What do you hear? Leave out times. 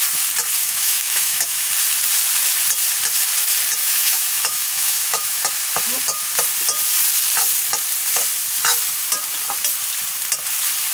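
Leafy greens sizzling in a black iron wok over a wood fire while a metal spatula stirs and scrapes them, giving a steady frying hiss dotted with frequent sharp clicks.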